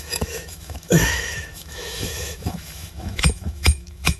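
Hammer blows breaking stone: three sharp strikes about half a second apart near the end, after a brief rush of noise about a second in.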